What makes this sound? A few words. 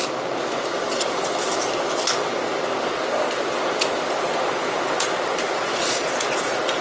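cardstock pieces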